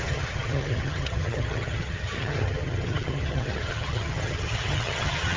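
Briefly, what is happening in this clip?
Small waves washing onto a sandy shore.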